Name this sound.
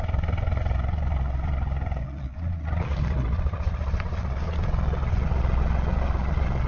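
tractor engine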